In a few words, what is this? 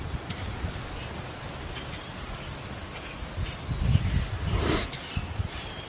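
wind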